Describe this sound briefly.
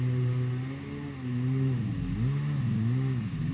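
Yamaha WaveBlaster 701 jet ski's two-stroke twin engine, revving up and down over and over, with two stretches held steady at high revs, under rushing water spray and wind noise.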